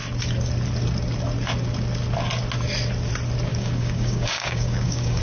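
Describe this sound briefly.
Live crabs in a plastic basin, with scattered wet clicks, scratches and squishes from their shells and legs.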